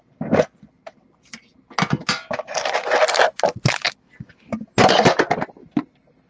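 Hands opening a UD Premier hockey card tin: scrapes, clicks and crinkles as the lid and black plastic insert are lifted out and the foil-wrapped pack is handled. The loudest burst of noise comes about four and a half seconds in.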